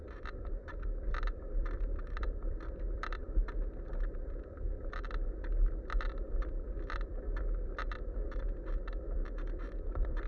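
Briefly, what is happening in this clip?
Riding noise picked up by an action camera on a moving bicycle: a steady low wind rumble on the microphone.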